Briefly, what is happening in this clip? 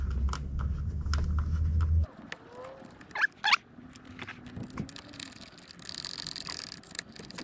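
Light, scattered clicks and taps of stainless bolts being fitted and hand-tightened into a sun-visor bracket.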